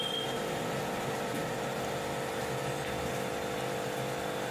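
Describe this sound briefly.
Steady electric hum of an aquarium's air pump.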